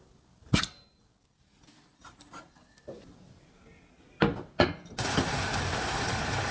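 A sharp knock about half a second in and two more knocks just before the middle. Then, from about four and a half seconds in, milk and butter boiling in a stainless steel saucepan make a steady, even sizzling hiss.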